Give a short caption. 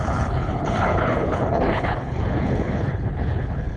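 Wind rushing and buffeting over a handheld camera's microphone in tandem paraglider flight. It is loud throughout and swells and eases in gusts.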